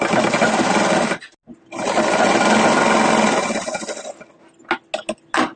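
Sewing machine stitching cloth in two runs, one of about a second and a longer one of about two and a half seconds, with a brief stop between them. A few sharp clicks follow near the end.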